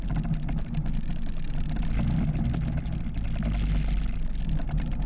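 Yamaha PW50's small two-stroke single-cylinder engine running at a steady, moderate speed while the bike rides across grass, heard close up from on the bike.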